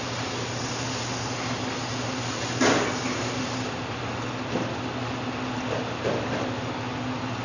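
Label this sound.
kitchen noise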